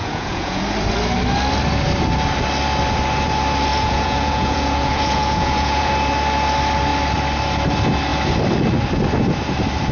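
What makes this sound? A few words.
truck engine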